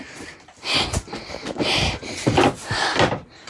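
Irregular thumps, knocks and rustling as a barefoot child scrambles across a makeshift obstacle course of chairs and furniture. There is a sharp knock about a second in and a few more near the end.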